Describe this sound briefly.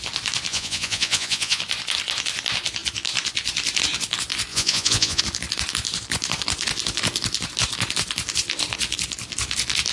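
Hair and scalp being worked fast by a barber's hands during an Indian head massage, giving a dense crackling and rustling close to the microphone.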